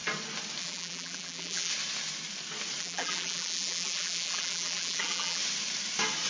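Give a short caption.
Fried rice with chicken and vegetables sizzling on a Blackstone flat-top griddle, with metal spatulas scraping and clacking against the steel plate at irregular intervals as the food is tossed.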